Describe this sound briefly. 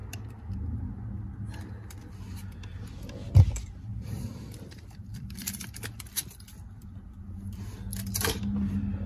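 Hand ratchet clicking and plastic parts of a car's ignition lock housing clicking and scraping as it is screwed together and fitted to the steering column.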